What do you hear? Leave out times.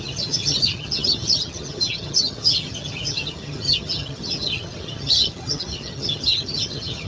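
Many small birds chirping continuously in a dense, high twittering chorus.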